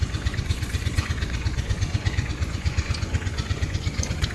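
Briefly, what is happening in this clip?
An engine running steadily in the background, a low, even throb that does not change, with a few faint clicks over it.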